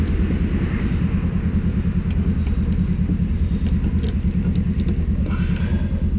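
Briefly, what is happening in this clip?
An engine idling steadily: a low, even rumble with a regular beat. A few light clicks from a wiper blade being worked off its arm sound over it.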